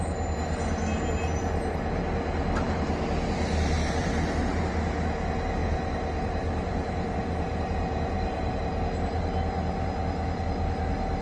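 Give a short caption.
TCDD DE 33000-series diesel-electric locomotive running steadily during a slow shunting move.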